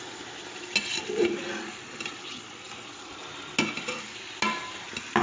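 Chicken pieces and onions sizzling in hot oil in an aluminium pressure cooker as they are stir-fried. A steel slotted spoon knocks and scrapes against the pot four times.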